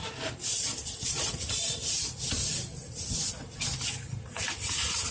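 A sheet of paper being handled and folded: a string of short, soft rustling swishes as it slides and is creased on a tabletop.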